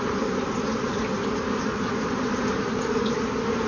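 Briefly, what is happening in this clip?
Steady low buzz of flying insects, unbroken and even in level, with a few faint ticks scattered over it.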